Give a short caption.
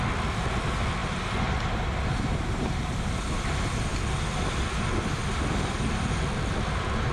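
Steady wind rushing over the microphone of a racing cyclist's camera at race speed, a heavy low rumble that does not let up.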